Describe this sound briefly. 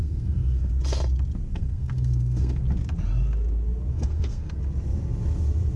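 Car engine and road rumble heard from inside the cabin as the car drives off.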